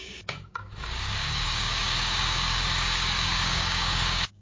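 Abrasive blasting hiss briefly at the start. After a couple of short knocks, a small vibratory tumbler full of ceramic media starts up: a dense, even hiss of churning media over a low motor hum, building up over about half a second and cutting off abruptly near the end. The tumbler is polishing a small part.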